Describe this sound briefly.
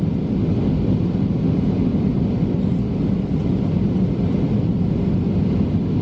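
Cabin noise of a Boeing 737-900 in flight, heard inside the cabin beside the wing: its CFM56-7B turbofan and the airflow make a steady, low-pitched rush.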